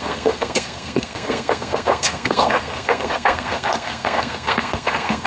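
Close-miked chewing of a mouthful of spicy noodles: a steady, irregular run of wet mouth clicks and smacks.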